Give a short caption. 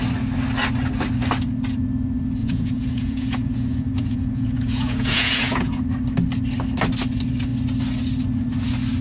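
Cardboard packaging being handled.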